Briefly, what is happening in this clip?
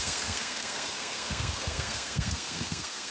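Water pouring from a plastic watering can onto dry soil, a steady trickling splash.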